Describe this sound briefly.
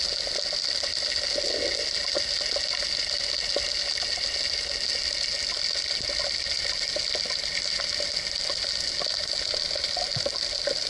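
Underwater sea noise: a steady, dense crackle of fine clicks like frying.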